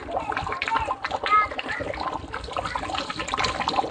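Yak-meat and potato curry simmering in a large metal pot, its thick gravy bubbling with a dense run of small pops and ticks. A couple of brief high-pitched cries sound near the start and about one and a half seconds in.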